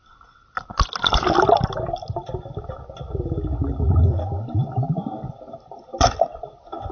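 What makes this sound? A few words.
water splashing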